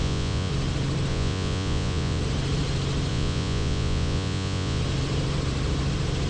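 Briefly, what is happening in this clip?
Helicopter in flight: loud, steady engine and rotor noise with a strong low hum that does not change.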